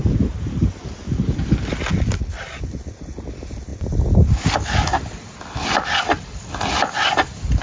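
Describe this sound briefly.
Pieces of lamb liver, lung and heart sizzling as they fry in a wide black metal pan, stirred and scraped with a wooden spatula.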